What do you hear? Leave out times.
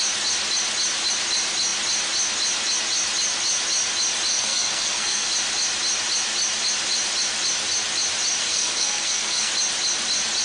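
Burgsmüller L5.4 thread-whirling head milling the flight of a metal screw element: a loud, steady, high-pitched cutting noise with a fast, even pulse as the inserts strike the workpiece.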